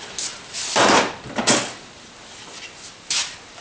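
Handling noises on a workbench: a plastic blister pack of guitar tuners set down and a wooden guitar neck picked up, giving a few short knocks and rustles about a second in, just before two seconds, and again past three seconds.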